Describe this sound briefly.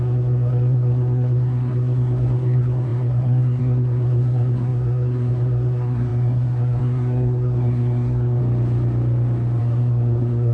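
Yamaha 115 outboard motor running at a steady cruising speed under way, heard from inside the boat's wheelhouse as a loud, even drone.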